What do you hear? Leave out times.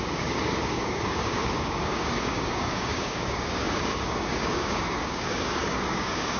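Electric multiple-unit passenger train running past at speed close by.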